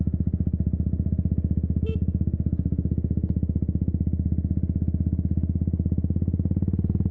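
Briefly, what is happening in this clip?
Motorcycle engine running while riding at low speed.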